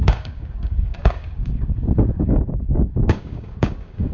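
Aerial firework shells bursting: four loud sharp bangs and several smaller cracks, over a continuous low rumble.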